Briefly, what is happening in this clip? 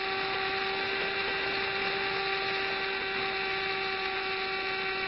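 Onboard sound of an RC flying wing's motor and propeller in flight.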